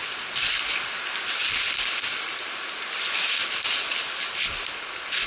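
Footsteps crunching through dry fallen leaves and loose stones, a crackling rustle with each step, roughly once a second.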